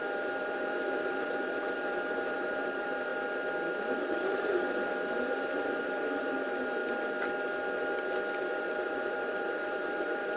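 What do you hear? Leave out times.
Steady background hum with several constant high tones over an even low haze, the sound of machinery running in a small room, in footage sped up fourfold.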